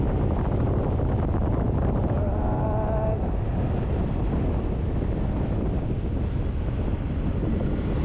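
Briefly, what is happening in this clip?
Motorcycle riding on a road: the engine runs under steady wind and road noise as the bike pulls away from a crawl and picks up speed.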